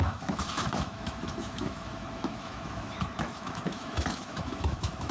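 A football kicked and dribbled in Adidas X football boots on stone patio paving: a hard strike about a quarter second in, then a run of sharper taps, bounces and boot scuffs, with a faint steady hum behind.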